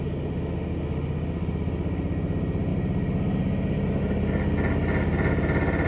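Noisy washing machine running: a steady low mechanical hum with a fast pulsing that grows gradually louder, joined by a higher whine about four and a half seconds in.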